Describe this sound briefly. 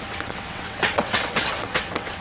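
Sabre blades clashing in quick, irregular flurries of sharp clicks, with pauses between the exchanges, over the steady hum and hiss of an old film soundtrack.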